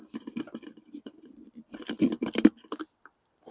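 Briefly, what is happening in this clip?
A hard plastic lawn mower fuel tank being handled and fitted against the engine.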